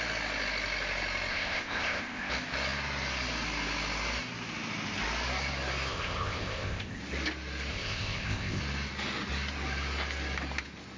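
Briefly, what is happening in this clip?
Tractor engine running steadily under load, its note shifting up and down in steps, with occasional short knocks.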